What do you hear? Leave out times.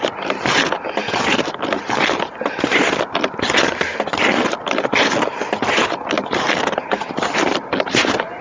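Footsteps crunching in packed snow at a walking pace, a quick run of short crunches with small scrapes.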